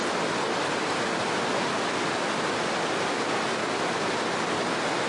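Mountain stream rushing through a narrow gorge: a steady, even hiss of fast-flowing water.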